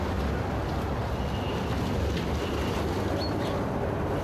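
Steady low outdoor rumble and hiss with a few short bird chirps. A Hecht 59399 electric ATV driving across grass makes no clear motor sound of its own.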